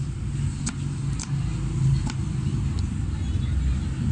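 A steady low rumble, like a running vehicle, under a few sharp taps of a knife blade on a plastic cutting board as green mango is cut, about one tap a second.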